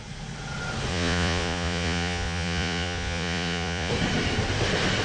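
Electric multiple unit 48WEc-032 passing at speed. The rush of its wheels on the rails swells about half a second in, stays loud, then cuts off suddenly near the end.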